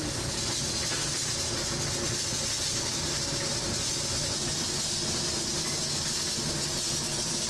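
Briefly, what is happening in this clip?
Loud, steady kitchen background noise: an even hiss with a low hum under it, as from an exhaust fan or burners running. A few soft knife strokes on a wooden cutting board can be heard faintly.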